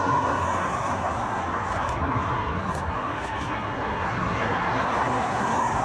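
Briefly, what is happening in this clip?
Twin turbofan engines of an Embraer E-Jet airliner on final approach.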